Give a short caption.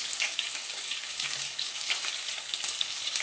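Hot oil sizzling in an aluminium pan with many fine crackles as bay leaves, crushed garlic and onion pieces fry.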